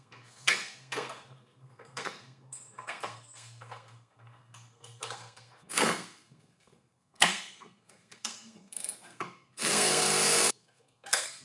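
A handheld power tool runs in short bursts: one stops just after the start, and another runs for under a second near the end. Between them come scattered clanks and clicks of metal tools and parts as fasteners are worked loose on a car's underside.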